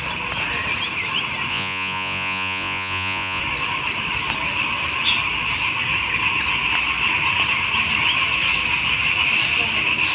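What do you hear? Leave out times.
Frogs and insects calling together: a steady high chorus.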